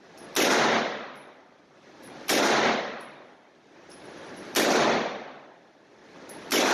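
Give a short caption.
Heckler & Koch MP5 submachine gun fired on full auto.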